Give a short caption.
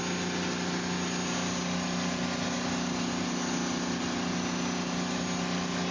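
Detroit Diesel generator set running at steady governed speed, a constant loud engine drone with an unchanging low note.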